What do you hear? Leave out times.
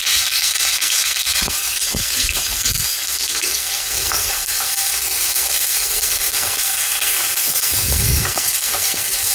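Chopped onion sizzling in hot oil in a non-stick kadhai on a low flame, the sizzle strongest just after the onion goes in and easing a little. A spatula stirring through it gives scattered taps and scrapes against the pan.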